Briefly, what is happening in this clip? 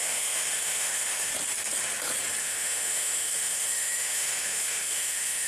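Battery-powered Tomy Percy toy train running slowly along plastic track pulling trucks: a faint, steady whirr and hiss from its small motor and gears.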